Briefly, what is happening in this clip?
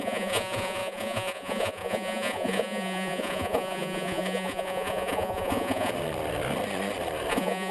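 125 cc two-stroke motocross bike engine ridden hard, its pitch rising and falling over and over as it is revved up and shifted through the gears, with scattered short knocks.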